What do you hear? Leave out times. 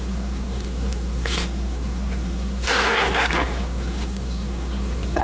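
Steel trowel scooping wet mortar off a mixing board and dropping it onto brick paving: a few short scrapes and slaps.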